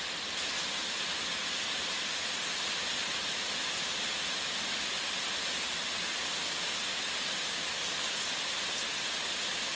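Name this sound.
rain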